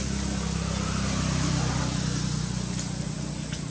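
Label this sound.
vehicle engine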